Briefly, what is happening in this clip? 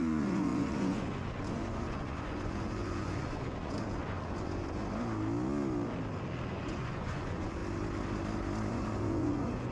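KTM 350 XC-F motocross bike's single-cylinder four-stroke engine under hard riding, its pitch climbing and dropping repeatedly as the throttle is opened and rolled off, heard from a helmet-mounted camera over a steady rush of noise.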